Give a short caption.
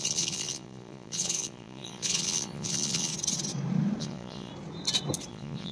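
Kitchen food-prep sounds: a knife working on a ridge gourd at a stone counter, with scattered clicks and knocks of utensils.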